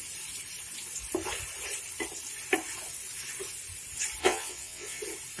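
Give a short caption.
Carrot strips and raisins sizzling in hot oil and ghee in an aluminium pot, with a steady hiss, while a wooden spatula stirs them, scraping and knocking against the pot in short clicks.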